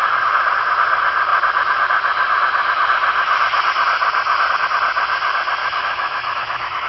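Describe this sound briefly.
N-scale model steam locomotive and its hopper cars running past at close range.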